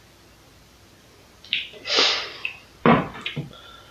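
A man breathes out sharply after a swallow of beer. About three seconds in, his heavy glass beer mug is set down on the wooden table with a sharp knock, followed by faint shuffling.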